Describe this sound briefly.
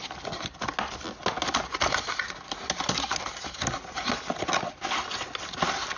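A cardboard box being opened by hand, its tuck flap worked loose and the inner card slid out. Card scrapes and rustles, with many sharp clicks and taps throughout.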